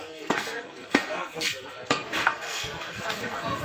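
Meat cleaver chopping beef on a wooden stump chopping block: about five sharp chops in the first two and a half seconds, roughly half a second apart, with a short metallic ring.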